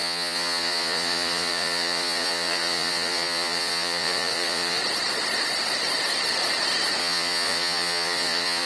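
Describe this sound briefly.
A steady, unbroken insect chorus of dense even trilling, with a few faint short chirps now and then.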